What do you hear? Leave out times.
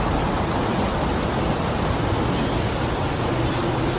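Small birds chirping: a few short, high calls in brief clusters, spread out over steady low background noise.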